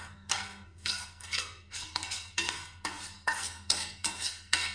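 A steel spoon scraping and clinking against a steel bowl, scooping soaked tamarind out into a metal strainer: short scrapes and taps at about three a second.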